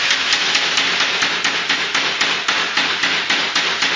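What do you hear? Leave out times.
Body hammer beating a strip of sheet steel against a hand-held steel dolly, shaping the piece.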